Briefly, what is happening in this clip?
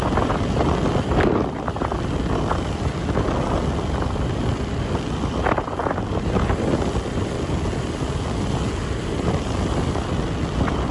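A ferry under way: the steady drone of its engines mixed with the rush of wind and water, with wind buffeting the microphone.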